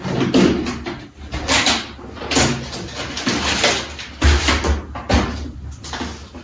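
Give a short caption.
Someone rummaging and handling things: irregular knocks, scrapes and rustling as objects are moved about and a drawer or cupboard is worked.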